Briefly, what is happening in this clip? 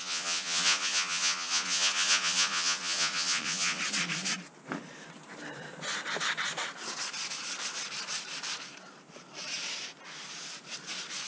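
Rusty sheet metal on a truck being sanded by hand in rapid back-and-forth strokes, prepping it for paint.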